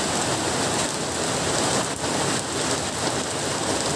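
Heavy rain falling steadily on a paved street, an even, dense hiss.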